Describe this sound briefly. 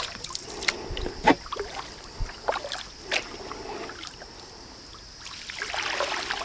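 Kayak paddling: the blades of a double-bladed paddle dipping and pulling through river water, with irregular splashes and drips and the light knocks of the paddle against the inflatable kayak.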